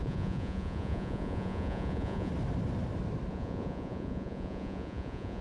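Wind rumbling steadily on the microphone, with surf washing against the rocks underneath.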